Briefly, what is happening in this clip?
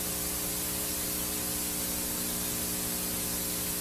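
Steady hiss from a blank stretch of VHS tape playing back, with a steady low hum and its overtones underneath.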